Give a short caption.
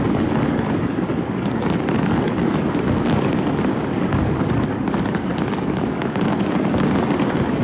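Large fireworks display at its height: a dense, unbroken barrage of overlapping booms and crackles.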